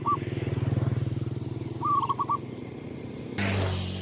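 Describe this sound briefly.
A bird calling in quick runs of five or six short, identical whistled notes, repeated several times, over the steady drone of an engine.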